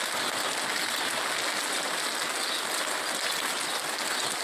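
Steady rain: an even hiss with faint, scattered taps of drops.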